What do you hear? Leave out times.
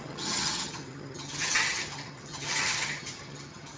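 Manual chain hoist lifting a car engine.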